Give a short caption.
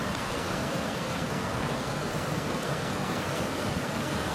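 Steady rushing of river water pouring over a dam spillway and churning through whitewater.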